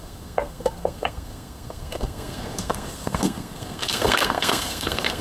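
Light clicks and taps of a small screwdriver working the screws of a graphics card's metal backplate, a few single ticks about a second apart. Later come knocks as the screwdriver is set down, and handling noise as the card is moved.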